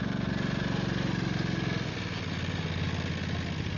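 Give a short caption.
Engine of a John Deere Gator utility vehicle running as it drives off across rough ground.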